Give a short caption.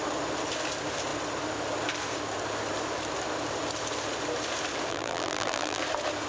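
Liebherr tracked demolition excavator running with a steady diesel hum while it tears into a building, with rubble and debris crashing and rattling down in repeated surges, several times louder.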